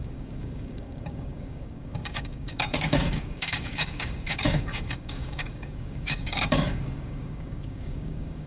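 Light metallic clicks and clinks in quick clusters for about four seconds, starting about two seconds in: small metal objects handled at a church tealight stand, the aluminium tealight cups and the metal coin box with its slot.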